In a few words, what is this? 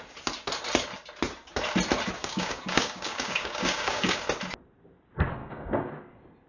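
impacts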